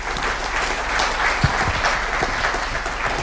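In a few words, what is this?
audience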